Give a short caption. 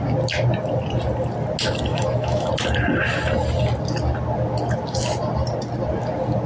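A person chewing a mouthful of orange with lips closed: soft wet squishing.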